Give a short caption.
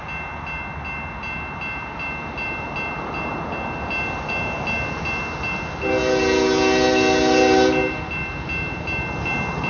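A grade-crossing bell rings steadily while an approaching diesel freight locomotive sounds its horn.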